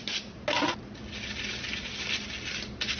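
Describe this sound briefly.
Bristle cleaning brush scrubbing a soapy comb in bursts of rapid strokes.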